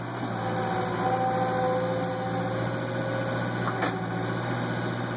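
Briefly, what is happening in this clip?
Gehl skid-steer loader's engine running steadily, with short whines as the hydraulics work the grapple claw.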